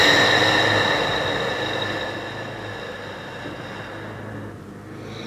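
A woman's long, audible exhale close to the microphone, loudest at the start and fading away over about five seconds, with a faint breath near the end.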